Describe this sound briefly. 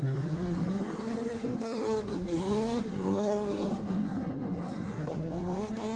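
Rear-wheel-drive competition car's engine revving hard, its pitch climbing and dropping several times as the driver accelerates, lifts and changes gear.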